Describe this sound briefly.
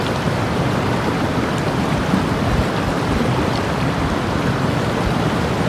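Shallow mountain creek running over rocks: a steady, even rush of water.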